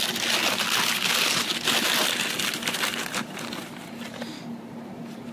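Tissue paper crinkling and rustling as a hand digs into a shoebox and pulls a toddler sneaker out of its wrapping. The crackle lasts about three seconds, then dies down.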